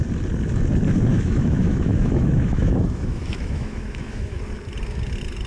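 Wind buffeting the microphone of a handlebar-mounted camera, with the rumble and rattle of a bike rolling over bumpy grass. About three seconds in, the rumble drops to a quieter, smoother rolling hiss as the bike moves onto pavement.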